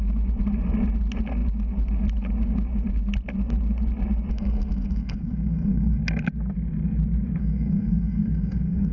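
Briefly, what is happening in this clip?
Wind buffeting the microphone of a handlebar-mounted action camera on a moving road bike: a loud, steady low rumble, with a few short clicks and rattles as the bike goes over the road surface.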